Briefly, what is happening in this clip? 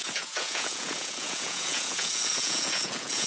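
Lathe chisel cutting a spinning wood blank: a continuous rough shaving noise with many brief breaks.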